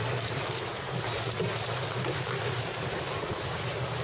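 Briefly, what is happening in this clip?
Steady rush of wind and water aboard a Melges 32 racing sailboat under way, with wind buffeting the microphone.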